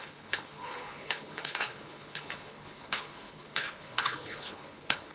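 Spoon stirring a thick jackfruit and semolina batter in a ceramic bowl, knocking and scraping against the bowl in irregular clicks.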